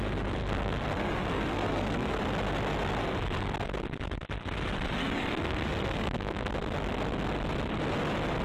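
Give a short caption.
FPV racing quadcopter's motors and propellers running loudly and steadily in flight, with one short dip in level late on.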